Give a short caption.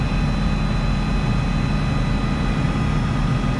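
Hughes 500D helicopter in cruise flight, heard from inside the cabin: a loud, steady drone of the rotors and its Allison 250 turboshaft engine, with thin steady high-pitched tones over the low rumble.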